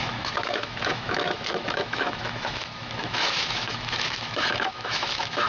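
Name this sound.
crumpling paper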